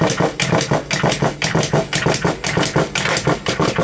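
Battery-powered Chubby Puppies & Friends Toffee Pony walking toy running, its small motor humming under a steady rhythmic clatter of about four or five clicks a second as it walks.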